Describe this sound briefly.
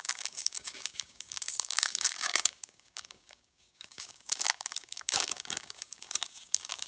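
A foil trading-card pack being torn open, the wrapper crinkling and crackling in several bursts as it is peeled off the stack of cards.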